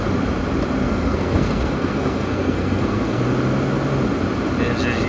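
Cabin noise of a Jeep being driven: a steady rumble of engine and road noise, with a low hum that fades in and out around the middle.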